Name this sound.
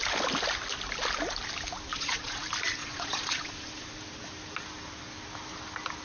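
fish splashing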